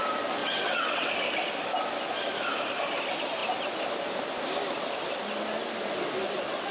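Outdoor ambience: birds calling in short chirps and glides over a steady background hiss, with one sharp click about one and a half seconds in.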